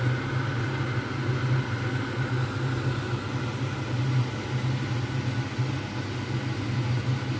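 Steady low mechanical hum of a running machine, level and unchanging throughout.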